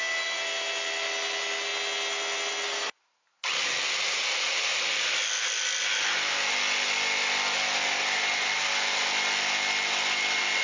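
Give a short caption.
Electric power tool running and cutting wood, a steady loud machine whine with noise from the cut.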